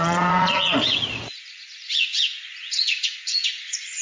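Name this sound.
cow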